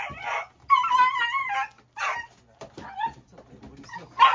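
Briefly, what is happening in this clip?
Japanese-breed dog crying out in a long string of high-pitched, wavering yelps and howls, one after another, in distress at being held and handled on the exam table.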